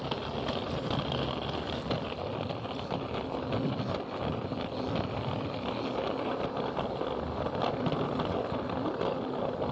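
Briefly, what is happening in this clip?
Plarail toy train running along plastic track, picked up by a camera car riding on the train: a steady rattling rumble from the battery motor and plastic wheels, with irregular sharp clicks.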